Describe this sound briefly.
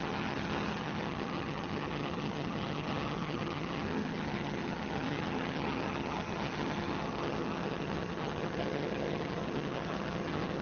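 Cessna 172 SkyHawk II's four-cylinder Lycoming piston engine and propeller running steadily in flight, heard from inside the cabin with the rush of air over the airframe.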